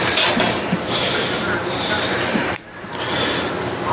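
A light being switched off: one sharp switch click near the end, after which the steady background noise briefly drops away, with a short handling rustle about half a second in.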